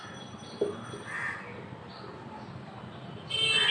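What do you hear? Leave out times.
Crows cawing several times in short harsh calls.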